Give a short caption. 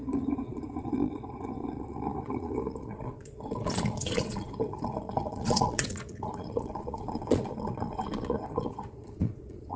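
Water splashing and dripping in a stainless steel bowl while kailan is rinsed.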